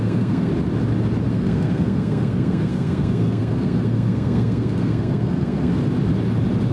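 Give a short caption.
Cabin sound of a Boeing 767-300 by its engine, a steady rumble of the turbofans at low power while taxiing.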